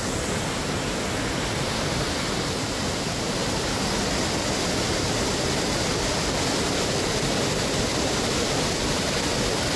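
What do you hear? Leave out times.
Waterfall pouring into its plunge pool.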